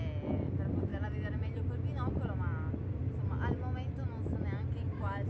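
A woman talking, with short pauses, over a steady low drone from the ferry's engines.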